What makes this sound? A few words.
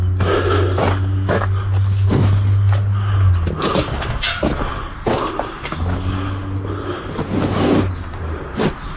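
footsteps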